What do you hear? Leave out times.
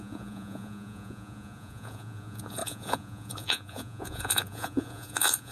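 Thick slime being kneaded and pressed by hand, giving irregular sticky pops and crackles.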